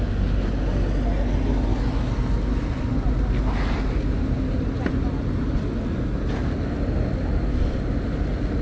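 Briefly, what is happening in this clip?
Street ambience: a steady low rumble of traffic and wind on the microphone, with faint voices in the background.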